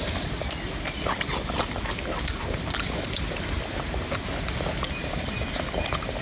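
Two newborn macaques suckling at their mother's nipples: faint, irregular little sucking clicks and smacks, the sharpest a little over two and a half seconds in, over a low background hum.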